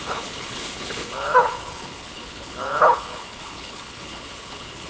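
Canada geese honking: a faint short call, then two louder honks about a second and a half apart.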